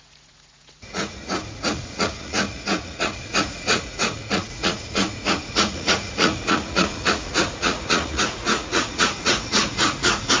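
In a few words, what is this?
steam locomotive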